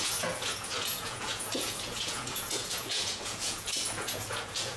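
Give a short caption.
Golden retrievers and an Irish setter whimpering, with many short, sharp clicks of their claws on a hardwood floor as they move about.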